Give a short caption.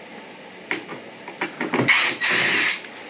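Cordless drill/driver running in short bursts, about four runs with clicks between them.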